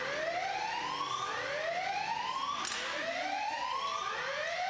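Siren-like rising whoops, four in a row, each sweeping upward in pitch for a second or so before the next begins. A sharp click comes about three seconds in.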